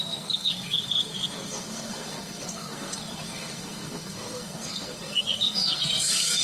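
Oriental magpie-robin singing: a phrase of clear, high whistled notes at the start, a quieter pause, and a second phrase near the end that includes a brief harsh, scratchy note.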